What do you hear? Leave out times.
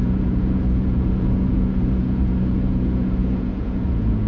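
Car engine running while driving.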